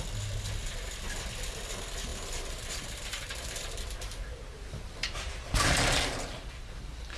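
A bicycle being handled at a workshop repair stand: faint rattles and clicks, then a short, loud clatter about five and a half seconds in.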